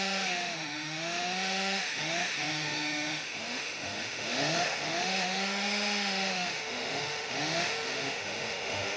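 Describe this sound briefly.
Two-stroke chainsaw revving up and down repeatedly as it cuts into an old tamarind trunk.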